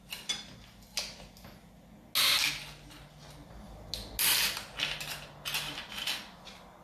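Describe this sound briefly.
Plastic scraper and metal knife blade prying a large PLA 3D print off a printer bed sheet: irregular sharp clicks, scrapes and snaps as the print is worked loose, a few of them loud, some with a brief metallic ring.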